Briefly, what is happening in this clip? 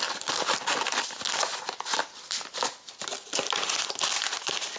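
A sachet of egg white powder crinkling and rustling as it is handled and opened, in irregular spells with short pauses.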